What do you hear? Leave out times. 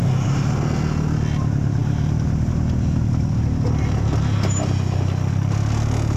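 Rock crawler buggy's engine running at low speed under load, its pitch rising and falling as the throttle is worked.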